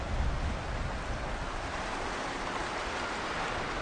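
Sea waves washing over a rocky, pebbly shore as a steady hiss, with wind buffeting the microphone as a low rumble in the first second.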